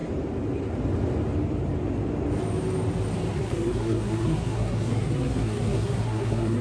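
A passenger ferry's engines running, heard on board: a loud, steady low drone with a humming tone over it.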